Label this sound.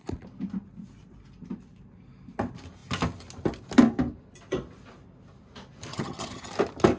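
freezer drawer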